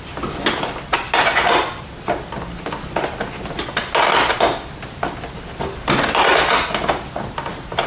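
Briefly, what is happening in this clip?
Hand ratchet clicking in quick runs of strokes with short pauses between, as the screws drawing rear diffuser fins up against the bumper are tightened.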